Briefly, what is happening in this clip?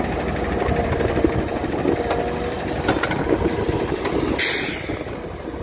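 Atlas TC3306 tracked excavator's Deutz diesel engine running under load while it digs sand, with a steady hydraulic whine that rises and falls in pitch as the arm and bucket move.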